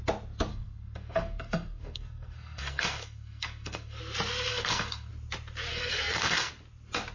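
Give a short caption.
Scattered metallic clicks and knocks as the oil sump is fitted to the 2JZ engine block and its bolts are started.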